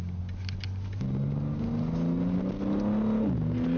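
BMW G80 M3's twin-turbo inline-six accelerating, heard from inside the cabin. The engine note climbs from about a second in, drops sharply at an upshift about three and a half seconds in, then climbs again.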